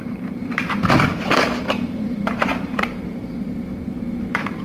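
Blister-carded Hot Wheels toy cars being handled and turned over: the cardboard backing cards and plastic bubbles crinkle and click. A cluster of clicks comes between about one and two seconds in, a few more around three seconds, and one near the end.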